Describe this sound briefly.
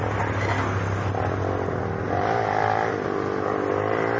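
Engines of several quad bikes and a dune buggy driving past one after another.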